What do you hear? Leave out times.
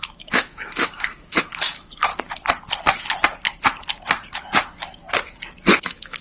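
Close-miked crisp crunching and chewing of strawberry Pocky biscuit sticks.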